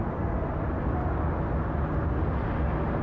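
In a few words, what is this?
freight train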